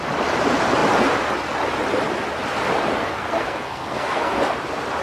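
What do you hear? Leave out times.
Ocean water washing and surging around a surfboard, rising and falling in several swells.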